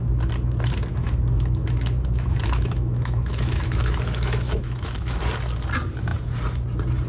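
Clear plastic bag crinkling and rustling as a bagged metal part is handled in a cardboard box, with a single knock about four and a half seconds in. A steady low hum runs underneath.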